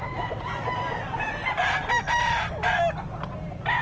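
Several roosters crowing, their calls overlapping one another over a steady background din, with the loudest crows about two seconds in and again near the end.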